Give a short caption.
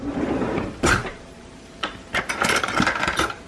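Kitchen clatter: ceramic plates and metal utensils clink and knock in a series of sharp, irregular hits.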